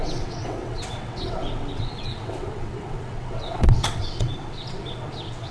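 Small birds chirping in short calls throughout, and a single sharp crack about three and a half seconds in, the loudest sound, of a golf club striking a ball off a driving-range hitting mat on a chip shot.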